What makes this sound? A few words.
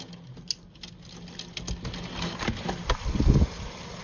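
wind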